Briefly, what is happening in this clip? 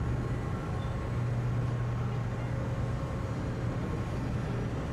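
Sugar mill cane-unloading machinery running: a loud, steady mechanical din with a constant low hum as cut sugar cane spills off a truck trailer over the rotating feed drums.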